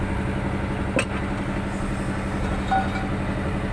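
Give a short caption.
An engine idling steadily, with a few sharp metallic clinks of an adjustable wrench against hydraulic hose fittings.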